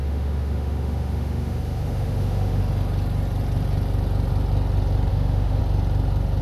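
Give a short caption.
Spin dryer of a Ramtons 10 kg twin-tub washing machine running steadily, its motor and drum giving a low hum as it spins water out of the clothes.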